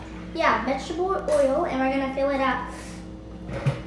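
A young girl's wordless voice, drawn out for about two seconds, as she strains to twist open a plastic bottle cap.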